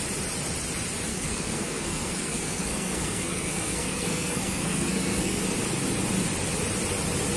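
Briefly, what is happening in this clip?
Coach bus's diesel engine idling close by, a steady rumble under an even hiss.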